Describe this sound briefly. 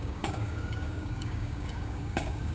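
Street ambience.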